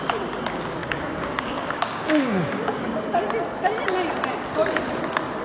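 Table tennis balls clicking off rackets and the table in a rally, with irregular sharp clicks from rallies at neighbouring tables in an echoing gym.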